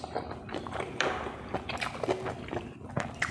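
Close-miked chewing of fried pork and rice, with many small wet mouth clicks. Near the end, a denser rustle as fingers work the rice on the plate.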